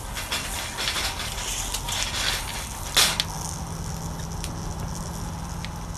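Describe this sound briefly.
Steel tongs clicking against abalone shells and a wire grill as the abalone are turned and lifted over charcoal, with the shells sizzling and crackling on the heat. There are a few sharp clacks.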